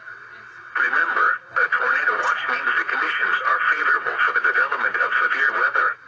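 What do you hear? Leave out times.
NOAA Weather Radio broadcast voice reading a severe thunderstorm warning bulletin, heard through a weather radio's small speaker.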